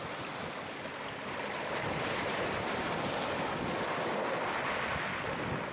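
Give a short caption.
Sea waves breaking on the shore.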